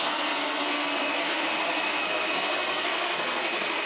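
Milwaukee Ice Hardened and DeWalt hole saws turning in machine spindles and cutting into metal plate: a steady machine noise with a high whine that drops in pitch just as the cut starts, then holds steady.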